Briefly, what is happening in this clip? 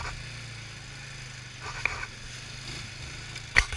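ATV engine running at trail speed, under repeated sharp knocks, rattles and scrapes as the quad jolts over ruts and rocks on a rough dirt trail.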